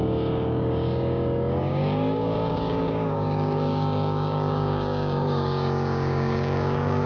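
Jet boat engine running hard at speed; its pitch rises about two seconds in, then holds steady, and the sound fades out near the end.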